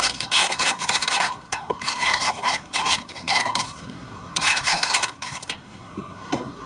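A metal tool scraping and chipping at a badly rusted steel lintel, flaky rust cracking away in quick rattling bursts that thin out to single clicks for the last couple of seconds. The rust is thick enough to push a trowel into, and the steel is corroded through.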